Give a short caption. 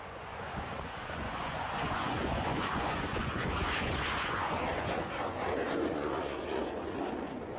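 Mitsubishi F-2B fighter's F110 turbofan at full power with afterburner, taking off and climbing steeply.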